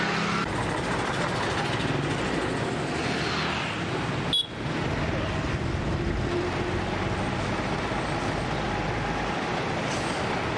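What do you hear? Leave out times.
Busy road traffic, with container-hauling semi-trucks and motorbikes passing, their engines running and tyres on the road, making a steady din.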